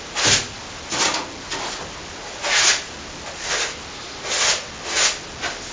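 Paintbrush stroking acrylic paint onto a large canvas: about eight short, irregularly spaced swishes.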